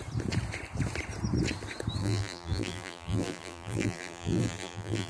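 Footsteps of a person walking at an even pace, heard as dull thuds about twice a second.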